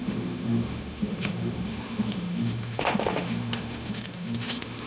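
Felt-tip markers being handled on a tabletop: a few soft clicks and taps, the loudest about three seconds in.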